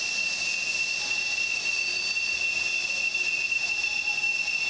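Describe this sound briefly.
Freight cars rolling around a sharp curve, their wheel flanges squealing in a steady high-pitched tone over the rumble of the wheels on the rails.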